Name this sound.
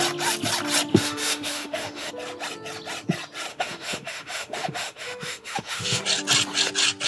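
hacksaw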